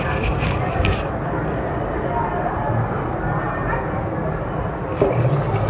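Hot mutton broth bubbling steadily in an open aluminium pressure cooker. Near the end, soaked rice is tipped in with a wet, slushy pour.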